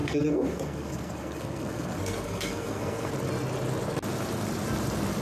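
Mola fish in a thin mustard gravy simmering in a wok, a steady bubbling and sizzling with a few faint clicks.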